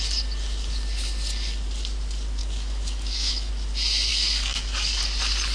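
Nitrile gloves being pulled onto the hands: soft rubbery rustling and rubbing, with one sharp click about four and a half seconds in.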